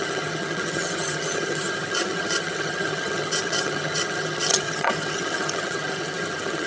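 Small clicks and taps of a cordless drill's motor and gearbox parts being handled and picked at with a small metal tool, with one sharp metallic clink about four and a half seconds in, over a steady faint hum.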